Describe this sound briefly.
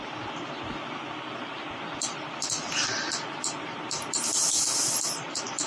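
Steady hiss of room tone.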